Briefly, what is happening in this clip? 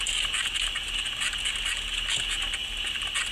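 Plastic exercise wheel spinning under a running Highland streaked tenrec: a continuous whir with a dense, quick patter of small feet and light rattling.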